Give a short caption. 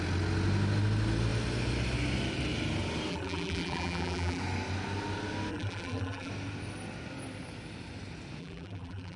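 Kotoden 700-series electric train rolling slowly into the station.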